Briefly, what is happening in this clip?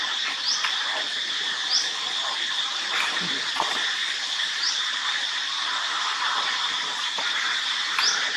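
Steady insect chorus, a continuous high-pitched drone.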